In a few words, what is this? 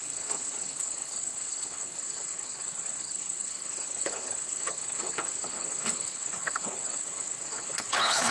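tractor engine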